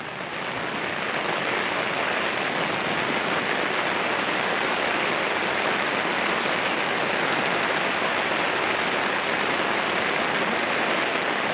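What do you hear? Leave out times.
Heavy thunderstorm rain pouring steadily.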